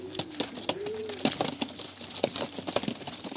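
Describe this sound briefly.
Young racing homer pigeons cooing over and over, each coo a short rise and fall, with sharp clicks and rustles scattered throughout.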